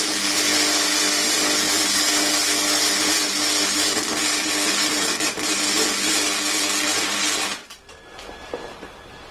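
MIG welding arc running steadily with a continuous crackling buzz for about eight and a half seconds, then cutting off abruptly as the torch trigger is released.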